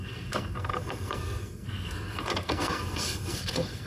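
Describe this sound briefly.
Metal hand tools clicking and clinking irregularly against a bolt and the surrounding parts as a wrench with a socket and extension works a hard-to-reach 10 mm fan-shroud bolt, over a steady low hum.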